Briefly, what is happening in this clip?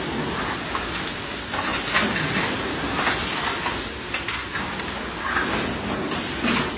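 Krupuk crackers frying in a giant wok of hot oil, the oil sizzling steadily, while metal spatulas and scoops scrape and clatter against the wok as the crackers are stirred.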